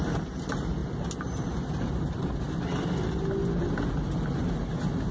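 Steady engine and tyre rumble of a vehicle driving on a wet road, heard from inside its cabin, with a few light ticks.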